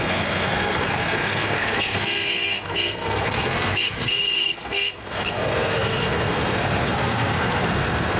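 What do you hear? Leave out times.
Busy city road traffic: engines of autorickshaws, motorcycles and cars running close by.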